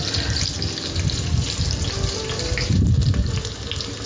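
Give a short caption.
Sliced onions and green chillies sizzling as they sauté in the inner pot of a Geek Robocook electric pressure cooker.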